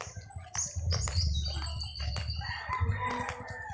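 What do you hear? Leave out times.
A rooster crowing, with chickens clucking.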